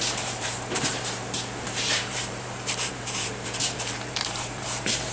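A brush dabbing and scrubbing leak-test soap solution onto a cast-iron Ford Model A engine block, a run of short, irregular swishes, over a steady low hum.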